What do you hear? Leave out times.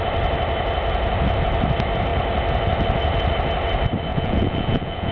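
British Rail Class 66 diesel locomotive's EMD two-stroke V12 engine running at idle while standing, a steady low rumble with a steady whine over it.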